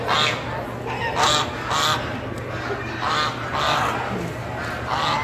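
Domestic geese squawking, with about seven loud, harsh honks in quick, irregular succession. A steady low hum runs underneath.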